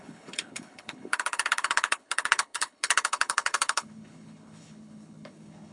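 Very fast, even mechanical clicking in three bursts of about a second each, stopping abruptly, followed by a steady low hum.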